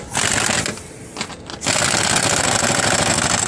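Impact wrench hammering as it drives a steering wheel puller to press out a rusted, seized wheel hub bearing. Two short bursts come first, then a long unbroken run from about one and a half seconds in.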